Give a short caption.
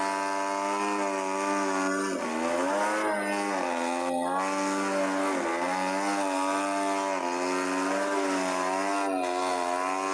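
Gasoline engine and propeller of a Hangar 9 Cap 232 80-inch RC aerobatic airplane in flight.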